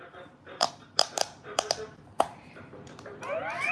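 Handheld pop-it quick-push game toy: about six sharp, irregular clicks over a couple of seconds as its buttons are pressed to start a round.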